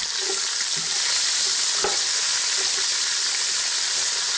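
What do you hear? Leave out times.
Sliced onions sizzling loudly in hot oil with whole spices, frying toward brown. A wooden spatula stirs them, knocking and scraping against the pot a few times.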